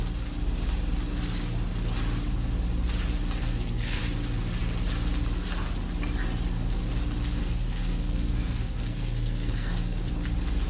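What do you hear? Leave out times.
Cooked rice frying in hot oil in a frying pan: a steady sizzle, with a spatula stirring and scraping it now and then.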